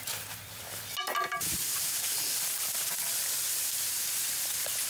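Charcoal-filled cloth sleeve being pushed and worked into the end of a bamboo pipe: a few light clicks near the start, then soft, steady rustling of cloth against the bamboo.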